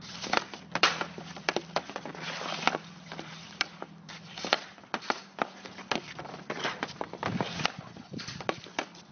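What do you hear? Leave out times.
Hockey shooting practice: Bauer TotalOne NXG and Vapor APX sticks clacking on pucks and on a shooting pad in an irregular run of sharp hits, sometimes several in quick succession.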